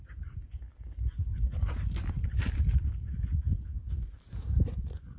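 Footsteps crunching irregularly on a stony, snowy trail, with wind rumbling on the microphone.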